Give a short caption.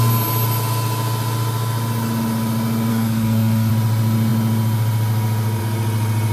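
Dodge Charger Hellcat's supercharged 6.2-litre Hemi V8 idling just after being started, its idle easing down a little as it settles. It runs smoothly with no knocking, a good sign after the engine lost all its oil through a burst oil cooler.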